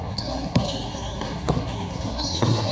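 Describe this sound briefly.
A basketball bouncing on a concrete court.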